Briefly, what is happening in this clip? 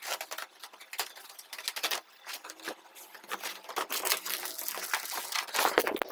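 Packing tape being peeled and torn off a cardboard shipping carton, in irregular ripping rasps, with cardboard rustling and scraping between pulls.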